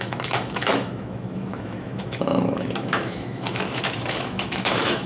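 Clear plastic wrapping crinkling and rustling as hands pull it off a bottle, with scattered sharp crackles, the loudest about half a second in and near the end.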